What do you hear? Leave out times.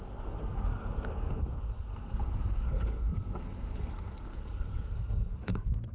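Seawater sloshing and washing around an action camera at the waterline and just under the surface: a muffled low rumble.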